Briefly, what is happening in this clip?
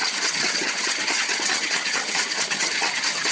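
Two small plastic water bottles, each holding water and a wad of toilet paper, shaken hard by hand.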